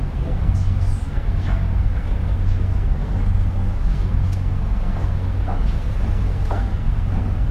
main station, Aix-en-Provence, France - station ambience
morning ambience Aix en Provence main station, announcement, regional train is arriving, drone
(PCM D50, Primo EM172)
8 January 2014, 08:30